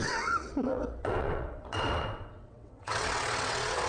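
Impact wrench tightening bolts on a front wheel hub assembly: short bursts of hammering a little over a second in and about two seconds in, then a longer steady run of about a second near the end.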